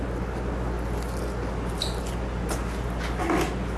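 A man chewing a whole grilled gizzard shad, bones and all, with quiet mouth sounds over a steady low room hum. There is a sharp click about two seconds in and a short, louder sound about three and a half seconds in.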